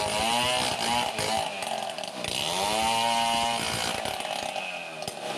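Two-stroke chainsaw ripping a waru log lengthwise, its engine pitch rising and falling with the throttle. A little past halfway the revs drop and it runs quieter as the cut comes through.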